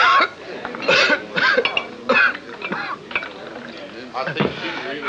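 A man coughing and spluttering in about four sharp bursts after gulping down a shot of strong liquor, then quieter voices.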